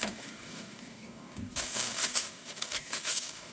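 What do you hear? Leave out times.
Green mangoes being handled and sorted in woven wicker baskets: rustling of leaves and soft knocks and crinkles of fruit against the wicker, with faint birdsong behind.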